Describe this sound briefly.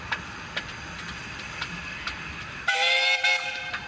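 Miniature-railway steam locomotive train running, with irregular clicks from the wheels over the rail joints.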